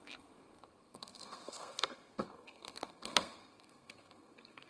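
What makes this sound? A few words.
cling film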